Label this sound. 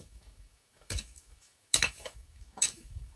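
footsteps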